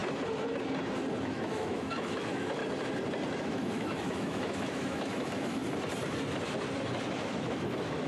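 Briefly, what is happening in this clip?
Freight cars of a Canadian National mixed freight rolling steadily past: a continuous loud rumble and clatter of steel wheels on rail, with a faint steady tone running underneath.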